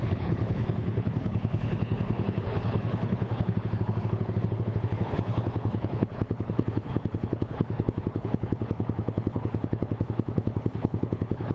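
Yamaha R15 V3's single-cylinder engine idling through an aftermarket Villan exhaust, a steady, even train of rapid exhaust pulses with no revving.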